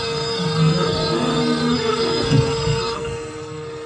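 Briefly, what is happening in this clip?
Ship's provision crane running.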